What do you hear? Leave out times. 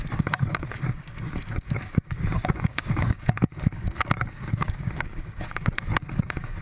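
Mountain bike riding fast down a dirt trail: wind buffeting the microphone, tyre rumble, and a constant rattle of clicks and knocks from the bike over the bumps.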